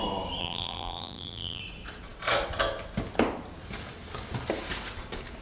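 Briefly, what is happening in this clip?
Knocks and clunks of a wooden window frame being lifted and handled, a few of them sharp.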